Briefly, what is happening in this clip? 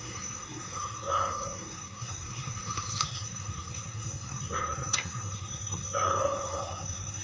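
Insects trilling steadily at a high pitch, with a few sharp clicks of a metal fork against a plate while fried chicken is eaten.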